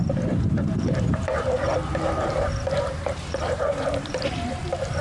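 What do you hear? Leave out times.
Chopped garlic frying in a pan while a spatula stirs it, with repeated clicks and scrapes of the spatula against the pan.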